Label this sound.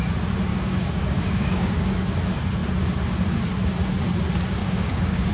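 bird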